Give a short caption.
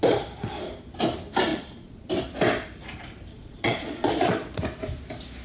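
Plastic cups clattering and knocking together as they are handled, a string of light, irregular clacks.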